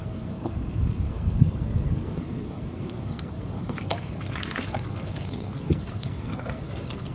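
Kayak drifting and paddling quietly on calm water: faint drips and small splashes, with a few light ticks. Steady high insect trilling from the marsh grass runs underneath.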